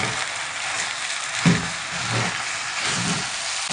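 A minced-meat and vermicelli filling sizzling in a frying pan with a steady hiss while it is stirred and tossed, with a few soft knocks of the stirring in the pan.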